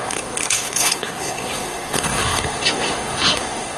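Small flathead screwdriver prying at the plastic coupler pocket of a model railroad freight car: faint scrapes and light plastic clicks, with one sharper click about half a second in.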